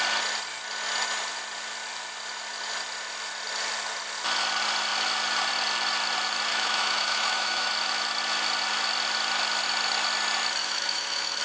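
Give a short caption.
Electric disc grinder running steadily while a steel knife blade is ground against its abrasive disc: a motor hum under a gritty grinding rasp.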